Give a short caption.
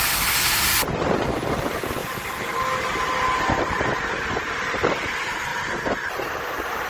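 Highway traffic noise heard from a moving vehicle alongside semi trucks: a steady rush of tyres, wind and big-rig engines.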